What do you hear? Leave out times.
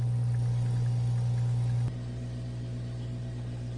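Steady low electric hum of a small aquarium filter's motor.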